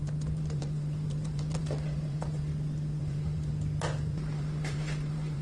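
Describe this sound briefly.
Typing on a laptop keyboard: irregular key clicks as a search is typed in.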